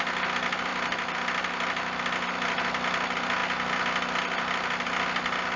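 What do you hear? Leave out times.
Vertical milling machine running steadily, a 3/4-inch end mill cutting a metal part held in the vise.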